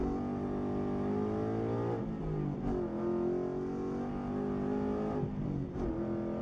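Ford Mustang GT's 5.0-litre V8 with Stainless Works long-tube headers and X-pipe exhaust, heard from inside the cabin as the car accelerates. The engine pitch climbs, then twice drops and picks up again as it shifts up.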